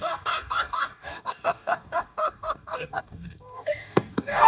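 A person laughing in a steady run of short "ha" bursts, about five a second, for about three seconds. A sharp knock follows about four seconds in, with voices just after.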